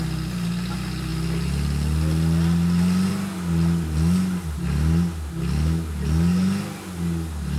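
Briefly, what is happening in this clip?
Off-road vehicle engine revved repeatedly, its pitch rising and falling in quick surges.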